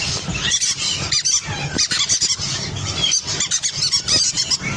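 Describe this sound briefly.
A flock of green-cheeked conures, adults and young together, squealing and chattering in a shrill, continuous chorus.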